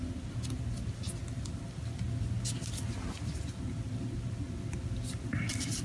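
Disposable adhesive EKG tab electrodes being peeled off skin by gloved hands: faint, scattered short crackles, with a small cluster near the end, over a low steady hum.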